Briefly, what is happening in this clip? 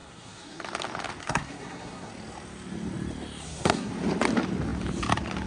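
Aerial firework shells bursting in a display: a series of sharp booms, each trailing off in a long echo, with crackling bursts in between.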